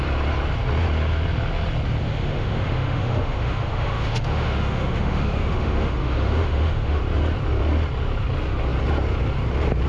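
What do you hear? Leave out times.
Motorcycle engine running under way, a steady low rumble with a constant rushing noise over it.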